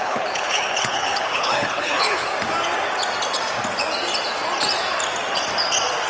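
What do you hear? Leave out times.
A basketball being dribbled on a hardwood court, with sneakers squeaking in short chirps and players' voices.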